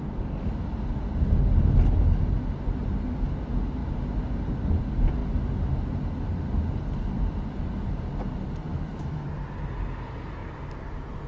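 Car cabin noise while driving: a steady low engine and tyre rumble, loudest about two seconds in, then easing off toward the end.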